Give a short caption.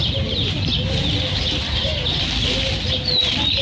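Chickens clucking softly in a series of low, evenly spaced notes, under a steady chatter of rapid, high-pitched chirps.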